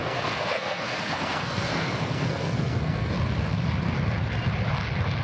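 F-16 fighter jet's single jet engine at takeoff power as the aircraft climbs away: a loud, steady rushing noise that grows slightly louder over the seconds.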